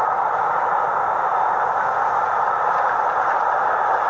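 Southern Railway Merchant Navy Class 4-6-2 steam locomotive 35018 'British India Line' and its train running at speed across a viaduct, heard as a loud, steady rushing noise with no separate exhaust beats.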